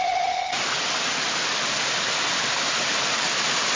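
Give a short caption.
Shallow river water pouring over a rock lip into a round eroded pothole, a steady even rushing.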